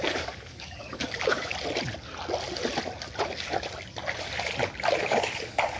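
Water splashing and sloshing in an uneven rhythm as someone wades with bare legs through shallow, muddy water.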